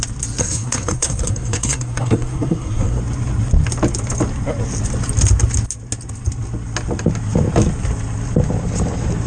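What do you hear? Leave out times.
A freshly landed small tuna thrashing on a fiberglass boat deck, its tail beating in rapid, irregular taps and thumps.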